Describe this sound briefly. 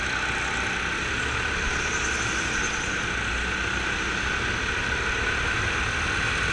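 Racing go-kart running at speed through the corners of an indoor track, heard from the kart: a steady, continuous drive noise with no sharp changes.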